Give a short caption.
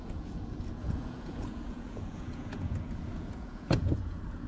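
Uneven low rumble of wind buffeting the microphone on an open boat, with scattered light clicks and knocks from handling on the bow deck.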